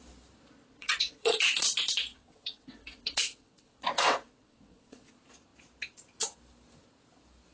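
Small makeup items being handled: a flurry of sharp clicks and short rustles about half a second in, another rustle a few seconds later, then a few scattered clicks.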